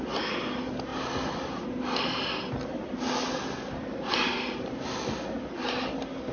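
Heavy, rapid breathing through an SCBA face mask and regulator, a hissing breath about every second, from the exertion of climbing stairs in full gear. A faint steady hum runs underneath.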